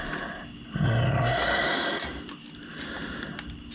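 Handling noise from a radio-controlled motorcycle being moved about in the hands: rubbing and knocking of its plastic and metal parts, with a sharp click about two seconds in and another near the end.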